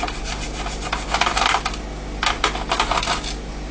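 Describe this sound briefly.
Small screwdriver taking out the screws from a laptop's plastic bottom case: irregular clusters of light clicks and ticks.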